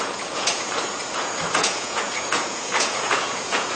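Hoofbeats of a horse moving along the rail of an indoor arena with dirt footing, short thuds coming a few times a second.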